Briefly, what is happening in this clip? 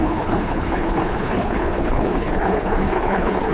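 Steady riding noise from an electric mountain bike: wind on the action-camera microphone and tyres rolling, with a faint steady hum underneath.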